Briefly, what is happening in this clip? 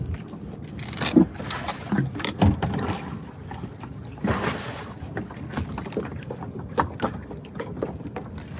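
Fillet knife slicing and scraping along the backbone of a small yellowfin tuna: a string of irregular scrapes and clicks, over a steady background of water around a boat.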